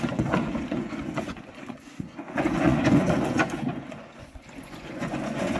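A canoe being pushed off a shallow, stony shore: a gusty rumble that swells and fades three times, with a few light knocks of paddle or hull.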